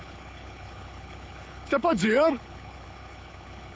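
John Deere compact utility tractor's diesel engine running steadily as the tractor drives slowly, a low even hum under a man's single spoken word about two seconds in.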